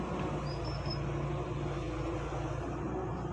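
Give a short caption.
Diesel engine of a tracked excavator running steadily under load as it digs soil, with a few light knocks.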